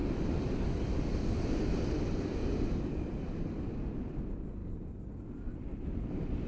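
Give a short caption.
Airflow buffeting the camera microphone during a tandem paraglider flight: a steady, loud, low rushing of wind.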